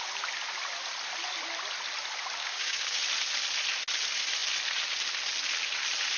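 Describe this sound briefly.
Water of a small waterfall pouring and splashing onto rocks close by, a steady dense hiss.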